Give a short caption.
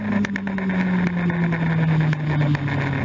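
Inline-four sportbike engine off the throttle in fifth gear, revs falling steadily from about 10,000 to about 4,000 rpm as the bike slows. The engine note drops smoothly in pitch.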